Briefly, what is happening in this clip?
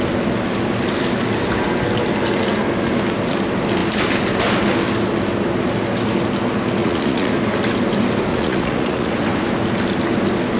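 Hands sloshing and splashing through wet feed mash in a steel trough, over a steady machine hum in the barn.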